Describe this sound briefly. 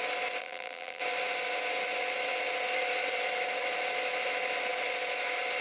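John Deere 9500 combine running steadily while harvesting soybeans: an even machine whine with several held tones over a hiss.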